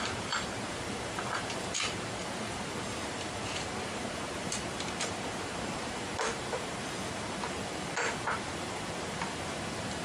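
Scattered light metallic clicks and clinks of a timing chain and steel cam sprocket being handled and seated on the camshaft of a Nissan KA24E engine, with two sharper clicks past the middle.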